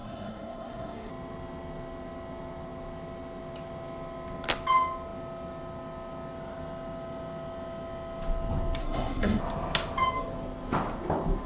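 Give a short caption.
Steady hum of several level tones from an Otis hydraulic elevator, heard inside the cab.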